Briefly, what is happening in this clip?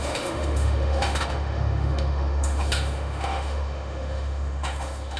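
A metal spoon clinks and scrapes against a stainless steel bowl and a plastic tub as crispy fried chicken skin is spooned across.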